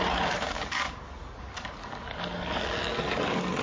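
Homemade electric skateboard's brushless DC motor, driven by an STM32 drone motor-control board, running under remote control as the board's wheels roll over cracked asphalt. A mechanical whirr comes and goes, with a short knock about a second in.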